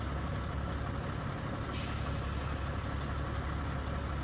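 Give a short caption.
Diesel engine of a 2007 Sterling LT9500 vacuum truck idling steadily.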